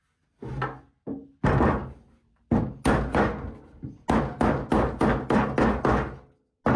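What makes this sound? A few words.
hammer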